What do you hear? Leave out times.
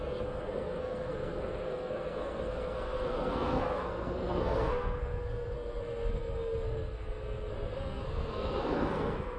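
Xiaomi Mi 1S electric scooter riding at speed: a steady high motor whine over rumbling wind and tyre noise.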